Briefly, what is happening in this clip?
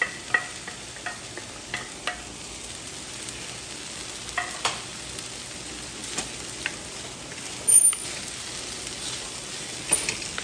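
Cooked rice frying in oil in a hot non-stick wok with a steady sizzle. A wooden spatula scrapes and taps against the pan here and there.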